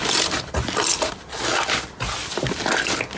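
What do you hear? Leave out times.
Hands kneading and squeezing slime: wet squelching with rapid sticky pops and clicks.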